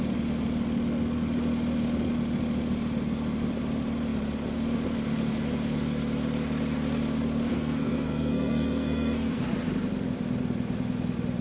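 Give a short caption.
Motorcycle engine running steadily at low speed.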